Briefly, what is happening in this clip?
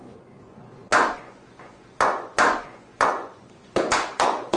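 A slow clap by a small group.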